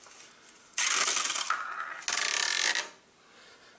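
Glass marble rolling fast around the inside of an aluminum pie plate, a rattling rolling noise that lasts about two seconds, with a sharp click partway through.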